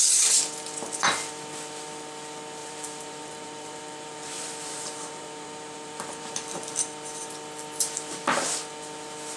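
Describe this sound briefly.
Thin aluminium plates clicking and clinking as they are handled and set down on a wooden workbench while being stuck together with double-sided tape, over a steady low hum.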